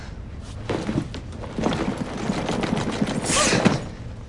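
Rustling and small knocks as a man shifts about with a leather shoulder bag, with a breathy whimper and then a sharp, distressed breath near the end.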